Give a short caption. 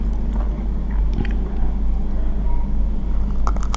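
Close-miked eating: chewing, broken by a few loud crunching bites into the breaded crust of a crispy fried chicken drumstick.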